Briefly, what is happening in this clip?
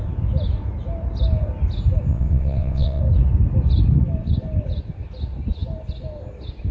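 A dove cooing from a chimney cap.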